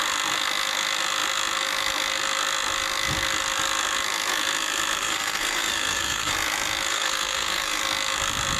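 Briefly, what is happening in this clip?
Master Lock 2953AT 12-volt DC portable winch running steadily under load as it hauls a freewheeling lawn tractor on its cable: an even electric-motor whine with gear noise. The owner takes this noise to be normal for the winch.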